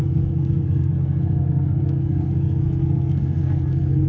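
Boat engine idling: a steady low drone that shifts slightly in pitch near the end.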